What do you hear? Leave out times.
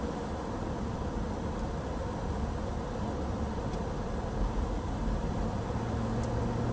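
Steady road and engine noise of a car driving along at speed.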